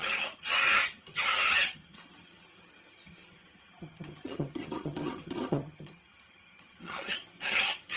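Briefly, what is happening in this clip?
Steel palette knife scraping and mixing oil paint on a palette: short scraping strokes in groups of three or four, with duller rubbing sounds between them.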